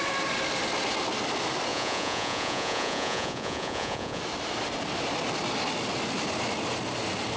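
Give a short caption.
An EF210 electric locomotive and its long container freight train pass at speed, a loud, steady rumble of steel wheels on the rails.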